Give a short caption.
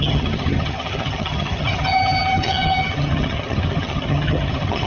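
Swaraj 855 FE tractor's three-cylinder diesel engine running while the tractor is driven in low gear.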